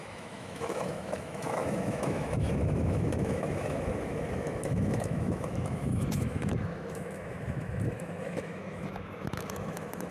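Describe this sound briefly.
Longboard wheels rolling on a concrete sidewalk.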